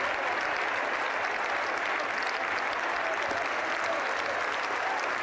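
Football stadium crowd cheering and clapping steadily after a home goal, with a few voices shouting above it.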